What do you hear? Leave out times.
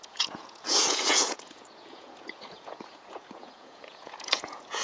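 A man slurping spicy cold chewy noodles (jjolmyeon).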